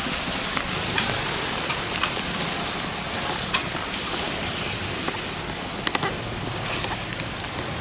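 Outdoor ambience: a steady hiss with scattered faint clicks, and a few short high chirps from small birds about two and a half seconds in.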